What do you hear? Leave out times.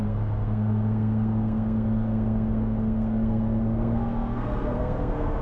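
Race car engine heard from inside the stripped cabin under hard driving.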